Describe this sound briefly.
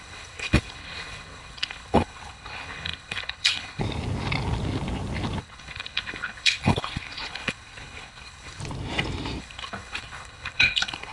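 Close-up chewing of grilled chicken thigh meat, mouth mostly closed, with a few sharp wet clicks.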